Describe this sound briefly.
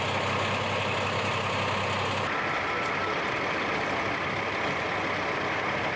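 Emergency vehicles idling, including a fire rescue truck: a loud, steady engine hum under a constant noisy wash.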